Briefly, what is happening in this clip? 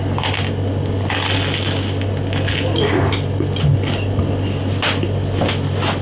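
Biting and chewing toast topped with milk chocolate sprinkles (hagelslag), heard as scattered short crunches and clicks at irregular moments.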